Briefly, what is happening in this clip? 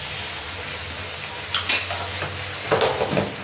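Parwal and potato pieces sizzling steadily in oil in a steel kadai over a gas flame.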